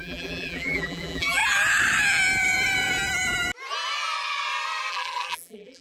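Voices screaming long, held cries over wind noise on the microphone and crashing surf. About three and a half seconds in the wind and surf noise drops away, leaving one held cry that falls slightly in pitch before it cuts off.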